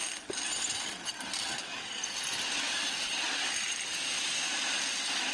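Metal rollers of a long roller slide clattering in a fast, continuous rattle as a rider on a plastic mat runs over them, with a few louder knocks in the first second or so.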